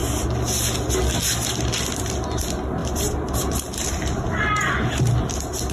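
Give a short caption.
Brown pattern paper rustling and crackling under the hands, with a marker scratching along a metal ruler as lines are drawn. Steady, with many small clicks throughout.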